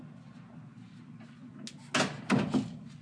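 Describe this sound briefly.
A microwave oven door shuts with a knock.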